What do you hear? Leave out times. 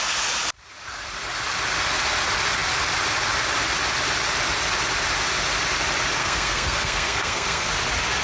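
Steady rushing of water at a penguin pool.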